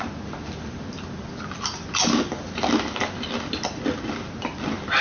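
Potato chips being bitten and chewed: a run of crisp crunches starting about one and a half seconds in, then a louder rustle near the end.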